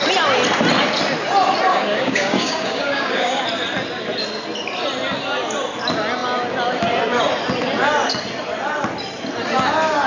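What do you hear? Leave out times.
Basketball dribbled and bouncing on a hardwood gym floor during play, with people's voices calling out throughout, echoing in a large gym.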